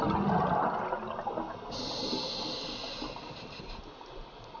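Scuba regulator breathing heard underwater: a gurgling rush of exhaled bubbles, then a hissing inhale about two seconds in. After that the sound fades to a quieter bubbling.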